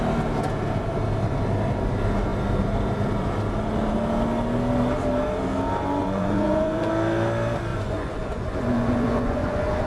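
Porsche 986 Boxster S flat-six race engine, heard from inside the car, running through a slow corner and then accelerating hard. The engine note rises, breaks off for an upshift about seven and a half seconds in, and rises again.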